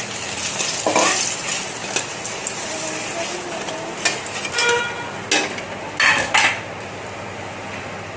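Metal spatula scraping and knocking against a metal kadai as fried brinjal slices are lifted out, over a faint sizzle of hot oil. The knocks come irregularly, the sharpest a little past the middle, and a few ring briefly.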